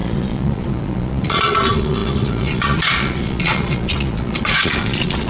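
Steel clinking and rattling as a homemade plate-steel bending jig with loose bolts and washers is handled and opened: several sharp metal clinks from about one and a half seconds in, over a steady low hum.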